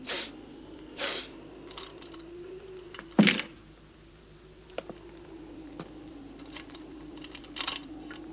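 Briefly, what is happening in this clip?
A person moving about a wooden cabin.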